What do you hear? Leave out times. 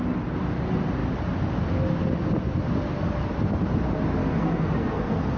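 Outboard motors of a large rigid inflatable boat running steadily as it cruises past, with wind noise on the microphone.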